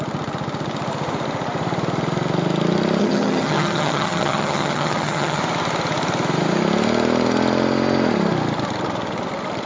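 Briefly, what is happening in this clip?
Small fishing-boat engines running steadily over the wash of surf.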